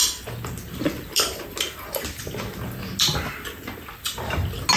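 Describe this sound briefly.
Eating utensils, a metal spoon and chopsticks, lightly clinking and scraping against a frying pan and bowls in scattered, irregular clicks during a meal.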